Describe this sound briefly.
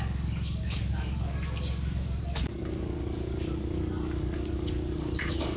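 Scattered light metallic clicks and taps from hands working on an old bicycle's rear hub, derailleur and chain, over a steady low hum.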